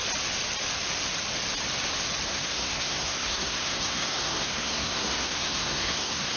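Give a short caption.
River water rushing over rocks in a shallow rapid: a steady, unbroken rush.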